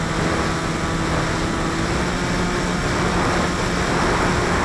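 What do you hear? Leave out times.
Model aircraft's motor and propeller heard from a camera on board, a steady drone over a rush of wind noise.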